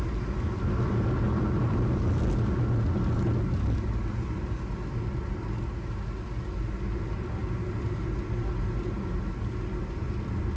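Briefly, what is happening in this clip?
Steady low rumble of road and engine noise heard inside the cabin of a car cruising on a highway.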